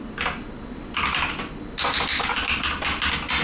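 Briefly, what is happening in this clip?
Typing on a computer keyboard: short bursts of rapid key clicks with brief pauses between them.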